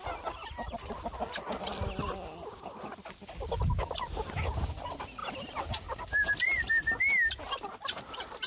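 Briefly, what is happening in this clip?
A flock of guinea fowl and chickens feeding on scattered cracked corn: pecking and falling grain make many small clicks.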